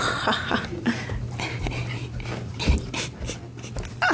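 A Chihuahua panting as it moves about, with knocks and rustling, the loudest a sharp bump at the very start.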